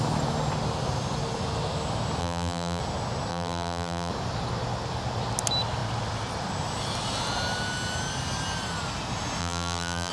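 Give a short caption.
The electric motor and propeller of an E-flite UMX Yak 54 micro RC aerobatic plane whine in flight overhead.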